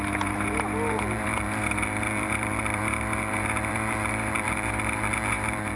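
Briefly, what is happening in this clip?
Radio-control float plane's motor running steadily at low throttle, heard from up close.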